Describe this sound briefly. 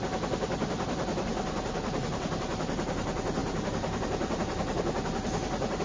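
Military helicopter's rotor chopping steadily in rapid, even beats, held without a break.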